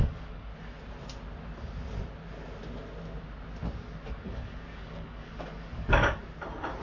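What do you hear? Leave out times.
Sharp knocks and bumps of household items being handled and set down.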